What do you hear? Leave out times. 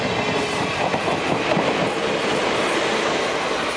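Steam train passing close by.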